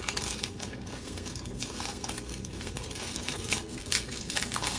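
Plastic packaging crinkling and rustling as a parcel is cut open and handled, in dense irregular crackles.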